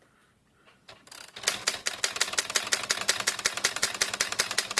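Underwood Touchmaster 5 manual typewriter being typed in a fast, even run of keystrokes, one key struck over and over, starting about one and a half seconds in. This is test typing to check that the newly installed ribbon feeds and its spool turns.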